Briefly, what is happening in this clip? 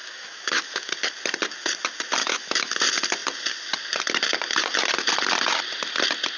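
Ground fountain firework burning.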